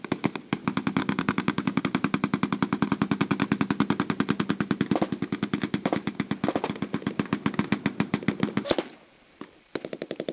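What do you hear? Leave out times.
Gunfire in a military exercise.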